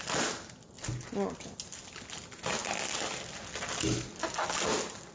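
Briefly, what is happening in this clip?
Plastic air-cushion wrap crinkling and crackling as it is cut open with a utility knife and pulled apart by hand.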